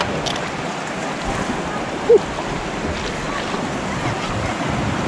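Sea water washing against shoreline rocks, with wind on the microphone. A brief loud squeak about two seconds in.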